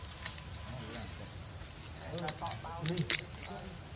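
Plastic drink bottle crackling and clicking as a young macaque handles it. About two and a half seconds in, a voice gives a quick run of repeated 'ah-ah-ah' sounds.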